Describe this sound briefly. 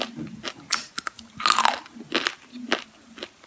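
Dry chunks of Ural edible clay being bitten and chewed close to the microphone: a run of sharp, irregular crunches, with several louder bites spread through.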